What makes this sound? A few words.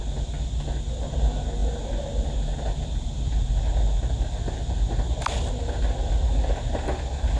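handling noise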